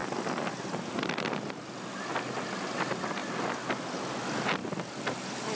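Daikin air-conditioning outdoor unit running: a steady compressor hum under the air noise of its fan, with a few brief rustles against the microphone.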